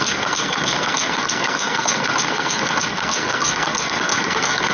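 Homemade Stirling engine running on heat stored in its metal: its linkages clicking in a steady rhythm, several times a second, over a light hiss of gas escaping.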